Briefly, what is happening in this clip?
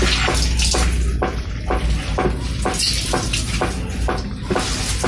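Wet shredded mushrooms being squeezed by hand.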